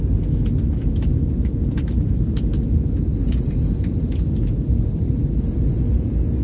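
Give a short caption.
Steady low rumble inside the cabin of an Airbus A321 airliner on approach: engine and airflow noise, with a faint steady hum and no change in level.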